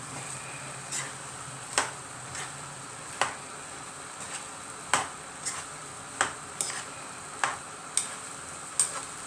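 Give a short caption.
Mixed vegetables with chicken cooking and sizzling in a small pot while being stirred.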